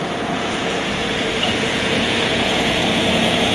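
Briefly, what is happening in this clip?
Street traffic noise: a motor vehicle passes.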